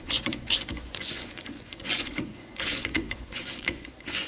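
Hand ratchet clicking in repeated short bursts as it runs in the bolts of a rear axle bearing cover.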